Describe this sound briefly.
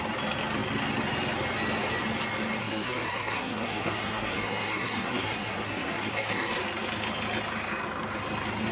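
Forklift engine running steadily while the forklift reverses, its reversing alarm giving short high beeps on and off.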